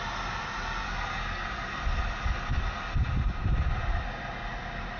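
Electric heat gun blowing steadily, shrinking adhesive-lined marine heat shrink over a crimped lug on a heavy battery cable. A few low thumps come in the middle.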